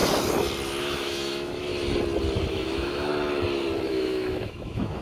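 Single-cylinder 110cc pit bike engine on a converted mobility scooter passing close with a rush of noise, then buzzing steadily as it drives away, its note wavering a little in pitch. The engine note drops away near the end.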